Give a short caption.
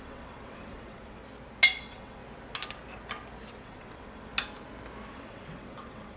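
Sharp metallic clicks and clinks from a hand tool on a small-block Chevy 400 as the engine is turned over by hand. There are about eight of them, irregularly spaced.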